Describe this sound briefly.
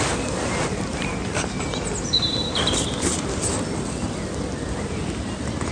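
Birds chirping over a steady outdoor background hiss.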